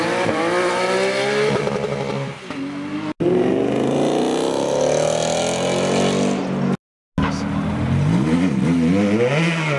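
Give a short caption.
Performance cars accelerating hard away one after another, their engines revving up and dropping back at each gear change, with abrupt cuts between cars. A yellow Abarth 500 hot hatch pulls away first.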